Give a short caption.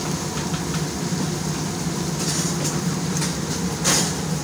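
Steady sizzling of food frying, with occasional sharp clinks of cookware and utensils.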